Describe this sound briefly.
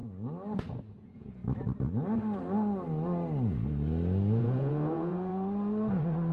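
Rally car engine revving hard and dropping off again and again as the car claws its way off the grass and back onto the road.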